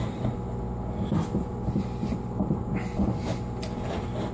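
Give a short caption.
Hands mixing and kneading dough in a plastic mixing bowl: irregular knocks and bumps of the bowl against the table.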